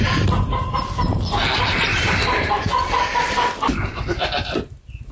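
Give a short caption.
Chickens clucking faintly.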